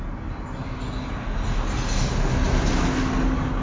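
Loud steady rumbling noise with no speech, growing louder about one and a half seconds in, with a faint hum under it near the end.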